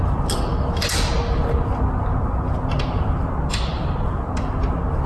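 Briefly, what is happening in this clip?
A few scattered light metal clicks and taps.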